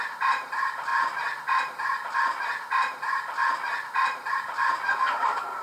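ESU LokSound decoder playing a Class 40 diesel's failed-start sound through the model's speakers: the engine turns over in a steady pulsing rhythm without catching, then stops near the end with a clunk and a falling whine.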